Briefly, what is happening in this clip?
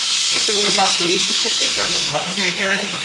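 Fish deep-frying in hot oil in a large pot over a propane burner.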